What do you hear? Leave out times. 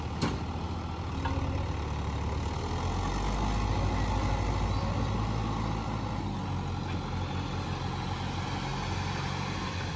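Diesel engine of heavy earthmoving machinery running steadily, its note shifting several times as the load changes.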